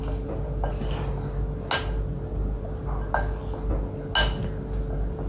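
Hands mixing chopped bottle gourd with gram flour and spices in a glass bowl: faint, with a few sharp clicks against the glass, the loudest about four seconds in, over a faint steady hum.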